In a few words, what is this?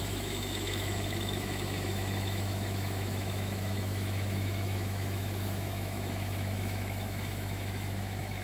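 motorhome engine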